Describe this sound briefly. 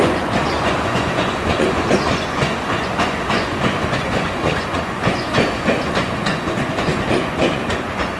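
JR West 213 series electric train rolling slowly through pointwork over a steady rumble, its wheels clacking irregularly over rail joints and switches.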